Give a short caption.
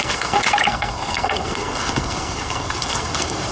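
Fishing tackle being handled.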